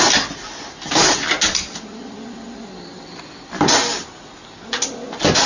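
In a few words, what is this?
cat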